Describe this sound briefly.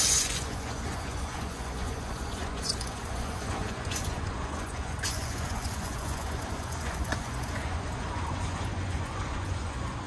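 Metal tool clinks and taps on a rusted brake caliper as it is unbolted.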